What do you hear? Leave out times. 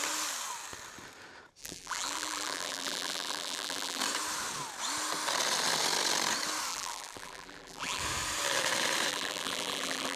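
Stihl GTA 26 cordless mini chainsaw's electric motor running and its chain cutting through dry elm branches. It runs in about four spells, stopping briefly between them and winding up in pitch each time it starts again.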